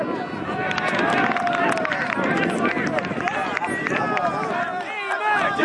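A sideline crowd of spectators and players shouting and cheering over one another, many voices at once with some sharp claps, as a point is scored.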